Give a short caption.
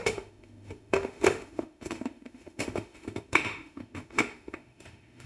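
Plastic clicking and knocking as the lid of a small electric food chopper is fitted and twisted onto its bowl.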